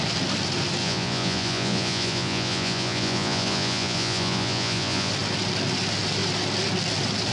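Steady hiss of rain and tyre spray on a wet highway heard from inside a moving vehicle, over a low, even engine drone.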